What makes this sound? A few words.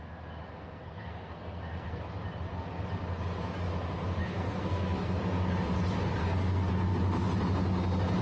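diesel locomotive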